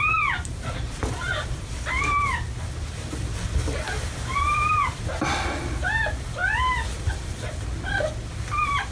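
A two-week-old kitten mewing again and again, about eight short high mews that each rise and fall in pitch, as its crusted, infected eyes are wiped open with a damp cloth. A faint click sounds about halfway through.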